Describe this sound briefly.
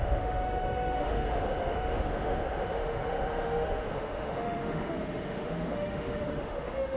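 Electric scooter motor whining as it rides.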